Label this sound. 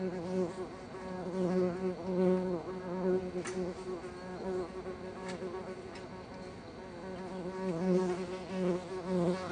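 bumblebee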